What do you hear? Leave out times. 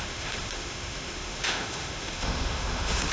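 Campfire crackling, with scattered irregular pops and clicks over a low rumble.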